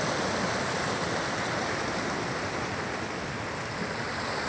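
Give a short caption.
Sea surf washing over a rocky shore.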